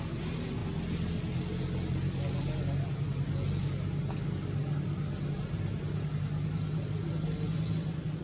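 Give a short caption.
Steady low hum of a running vehicle engine.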